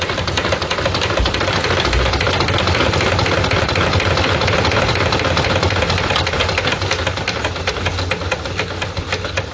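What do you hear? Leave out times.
Wilesco D32 toy steam engine running steadily under steam, a fast even stream of small ticks and chuffs from its two cylinders and linkage.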